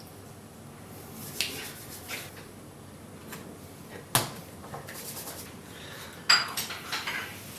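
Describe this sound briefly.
Serving tongs and a dinner plate clinking and knocking as a burger is put together on the plate: a few separate sharp clicks.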